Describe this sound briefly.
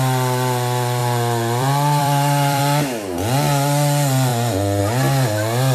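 Chainsaw cutting into a jackfruit tree trunk.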